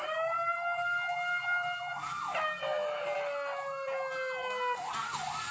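Ambulance siren sounding: a fast warbling wail, about four warbles a second, over a steady two-tone that switches between a low and a high pitch every two to three seconds.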